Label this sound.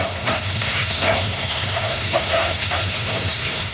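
frying food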